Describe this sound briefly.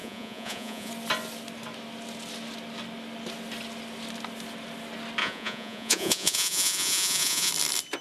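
Angle grinder grinding a welded seam on a steel boat hull.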